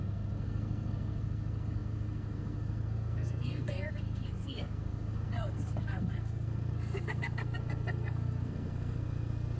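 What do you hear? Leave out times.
Steady low drone of a pickup truck's engine and tyres on the road, heard from inside the cab while driving.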